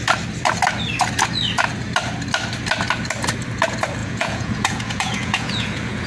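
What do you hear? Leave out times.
Wooden pestle pounding fruit in a tall mortar for rujak bebek.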